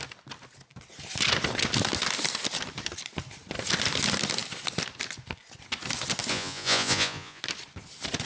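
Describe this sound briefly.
Pages of a thick book being flipped and turned fast and hard by hand.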